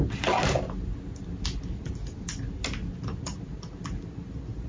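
Scattered light clicks of long acrylic fingernails on a small plastic lip-scrub jar as it is handled and worked at to open, its seal still on, with one louder soft noise about half a second in.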